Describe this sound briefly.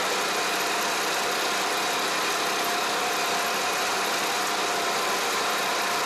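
Small engine of a tracked tobacco-field machine running steadily at constant speed, loud and close, with a steady even tone throughout.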